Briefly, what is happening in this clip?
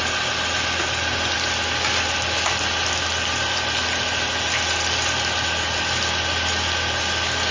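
A steady low hum with a few faint pops from cheese balls frying gently in oil over a low flame.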